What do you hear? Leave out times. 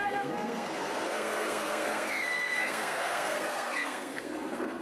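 A Ford Mustang doing a burnout: the engine revs high while the rear tyres spin and squeal on the asphalt.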